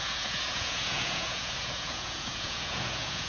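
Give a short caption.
Pressure washer's high-pressure water jet hissing steadily against roof tiles as the wand is swept across them.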